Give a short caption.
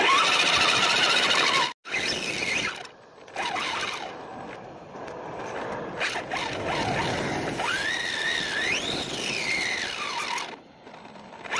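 Electric motor and drivetrain of a radio-controlled truck whining as it drives over asphalt, the whine rising and falling in pitch as it speeds up and slows down, over road and tyre noise.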